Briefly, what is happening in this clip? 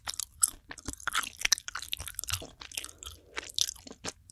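Close-miked mouth sounds of chewing soft, fudgy planet chocolate.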